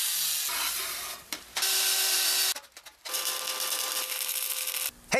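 Short, abruptly cut clips of power-tool work, the first an angle grinder's cutoff wheel cutting through sheet steel; a steady motor whine runs under the cutting noise in the later clips. A man starts speaking near the end.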